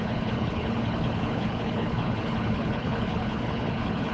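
A motor vehicle's engine idling steadily, a low even hum.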